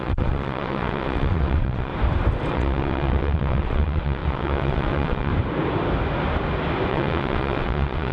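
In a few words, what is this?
jet airliner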